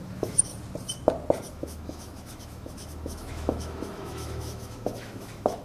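Marker pen writing on a whiteboard: irregular light taps and short strokes of the tip against the board, over a faint low hum.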